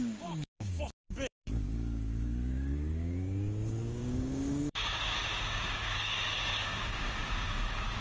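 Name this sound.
motorcycle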